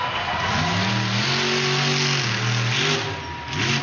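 Monster truck's engine revving hard: the pitch climbs, holds at high revs for about a second, then drops and is blipped up twice near the end.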